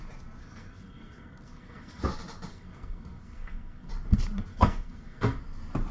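Trading cards and card packs being handled: a few soft taps and clicks, one about two seconds in and several more in the last second and a half, over a low room hum.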